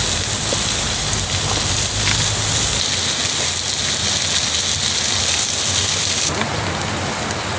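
Pork belly and onions sizzling on a grill, a dense steady hiss with an occasional pop, which falls away a little over 5.5 seconds in.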